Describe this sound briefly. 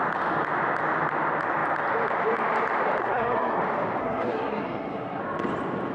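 Table tennis balls clicking sharply and irregularly off paddles and tables, many hits in quick succession, over a steady murmur of voices.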